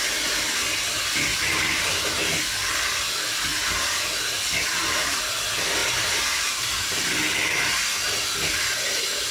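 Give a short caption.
Hand-held electric mixer running, its beaters whirring through thick chocolate cake batter in a plastic bowl as crushed Oreo cookies are mixed in. Louder scraping comes and goes irregularly as the beaters work through the batter.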